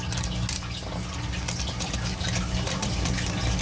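Screwdriver tightening the green ground screw on a household electrical receptacle: small scattered metal clicks and scrapes over a steady low hum.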